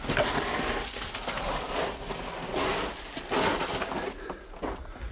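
Loose rock and gravel crunching and scraping under hands and knees as someone crawls over a mine tunnel floor, with irregular scuffs and small stones shifting.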